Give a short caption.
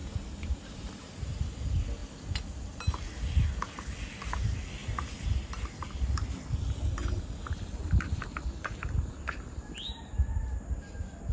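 Metal spatula stirring and scraping food in a steel wok over a fire, with scattered clinks against the pan and light frying.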